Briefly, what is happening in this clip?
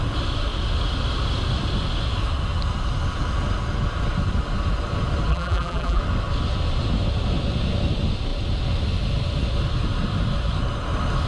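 Wind rushing over a bicycle-mounted camera's microphone while riding, a steady loud rumble.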